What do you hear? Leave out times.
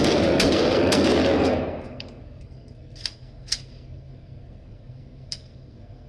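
WASR-10 AK-47 rifle (7.62×39mm) firing in an indoor range: four loud spells of shooting, the last the longest, each ringing off the walls and overloading the recording.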